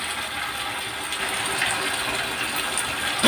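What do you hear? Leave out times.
Tofu deep-frying in hot oil in an electric nonstick pan: a steady sizzle.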